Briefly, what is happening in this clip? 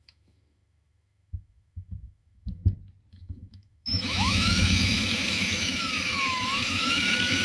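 Power drill boring a 3/8-inch hole into a bass guitar's body with a Forstner bit. A few knocks and clicks come first.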